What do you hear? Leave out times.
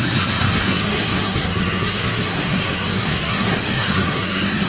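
A crop-duster airplane's propeller engine droning steadily, together with the rolling noise of a CSX freight train's covered hopper cars passing on the rails.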